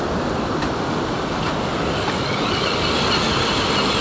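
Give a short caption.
Steady rush of river shoals, with a Traxxas TRX-6 6x6 RC crawler's electric motor and gears whining on and off as it crawls over rock, and a couple of sharp knocks.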